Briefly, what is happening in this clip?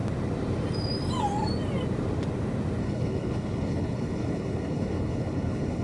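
Doberman-mix puppy whining in her crate.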